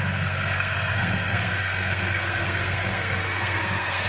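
Sonalika DI 50 Rx tractor's diesel engine running at a steady speed as it pulls a tillage implement through a flooded paddy field.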